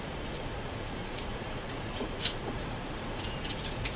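A few light metallic clicks from the small steel parts of a Ruger 10/22 trigger group being worked loose by hand. One sharper click comes about halfway through, then a quick cluster of small ticks near the end.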